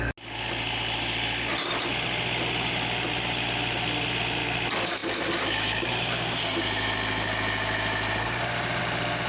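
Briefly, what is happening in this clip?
Tata Hitachi EX70 hydraulic excavator's diesel engine running steadily while the machine digs. Its note shifts a few times, and there are a few short knocks in the first part.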